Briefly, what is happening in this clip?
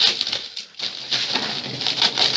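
A plastic feed sack full of corn being pulled and torn open at its top.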